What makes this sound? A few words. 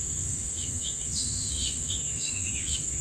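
bird chick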